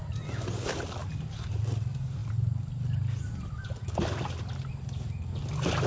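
Water splashing and sloshing in a sack of live snakehead fish as hands rummage in it and the fish thrash, with sharp splashes about half a second in, midway and near the end. A steady low hum runs underneath.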